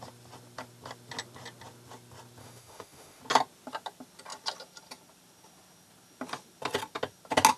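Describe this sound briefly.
Small irregular clicks and ticks of a screwdriver working screws into a Tandon TM-100 floppy drive's chassis.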